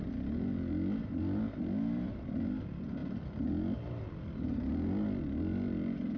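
Dirt bike engine revving up and down over and over in short throttle blips, about one a second, as the bike is ridden slowly over rough trail.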